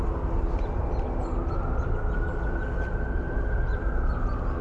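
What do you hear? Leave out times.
Emergency vehicle siren in a slow wail, rising, holding high.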